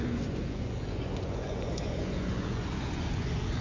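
Steady low rumble of a running vehicle engine, with a faint steady hum in it, and one sharp click about two seconds in.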